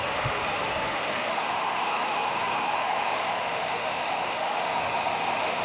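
Philips hand-held hair dryer running steadily, its fan blowing a smooth rush of air. The fan, which had not been turning, now runs after the repair. There is a brief low thump right at the start.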